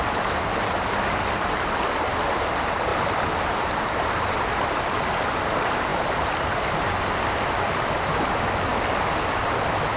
Kerkerbachtal, Hofen, Deutschland - Kerkerbach creek ambience
small river / creek Kerkerbach near village Hofen, water flow from about 5m above, below trees
(Sony PCM D50, Primo EM272)